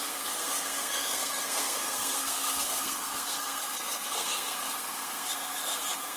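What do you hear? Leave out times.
Hand-held hot-air plastic welding gun blowing steadily with a constant fan whine as a plastic gutter liner is heat-welded and rolled into the seam.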